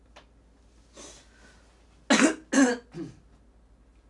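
A woman coughing: a short breath, then two loud coughs close together and a softer third.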